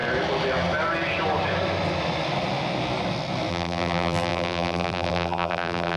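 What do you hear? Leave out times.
Several grasstrack solo racing motorcycles running hard together, their single-cylinder engines rising and falling in pitch as the riders race round the oval and sweep past.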